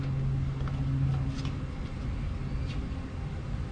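Steady low mechanical hum with a droning tone that cuts off about one and a half seconds in, over a constant low rumble, with a few faint clicks of cardboard and plastic packaging being handled.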